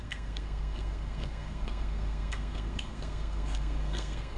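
Close-miked chewing of crunchy green papaya salad: scattered short, crisp crunches and clicks over a steady low hum.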